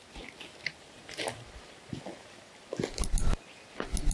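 Two bursts of clattering knocks, about three and four seconds in, the second ending in a short metallic ring that fades.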